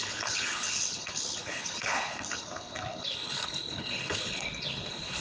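Scattered sharp clicks and knocks from walking and handling a plastic basket in a vegetable garden, the loudest a little over one and a half seconds in, over a faint outdoor hiss. From about three seconds in, a thin steady high-pitched tone sets in and holds.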